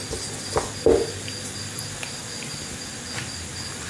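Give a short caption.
Marker pen writing on a whiteboard, with a few soft knocks.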